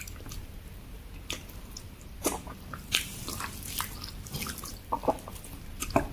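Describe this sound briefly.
Close-miked eating: wet chewing and lip smacks as a person eats soft eba (cassava garri) with egusi soup by hand.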